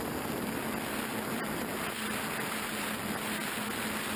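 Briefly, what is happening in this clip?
Onboard sound of an FPV model aircraft in flight: its motor and propeller drone at a steady pitch, with wind rushing over the onboard camera's microphone.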